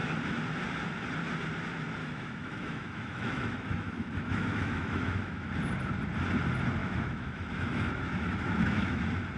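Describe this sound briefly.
Audi R8 prototype's V10 engine accelerating hard through the gears, its pitch climbing and dropping sharply at each upshift, with an easing off and downshifts in between.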